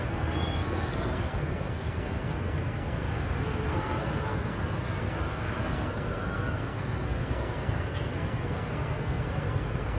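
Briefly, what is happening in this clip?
Steady low rumble of motorbike and car traffic at a busy intersection, with several short horn toots from passing vehicles.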